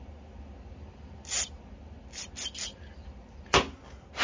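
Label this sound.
spray can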